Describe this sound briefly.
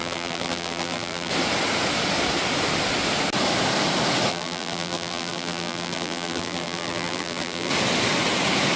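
Mountain stream rushing down small cascades over rock slabs: a steady, even sound of white water.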